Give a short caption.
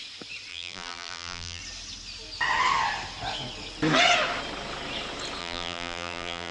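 Asian elephant trumpeting.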